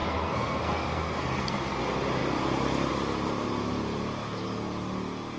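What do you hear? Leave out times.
A motor vehicle passing by.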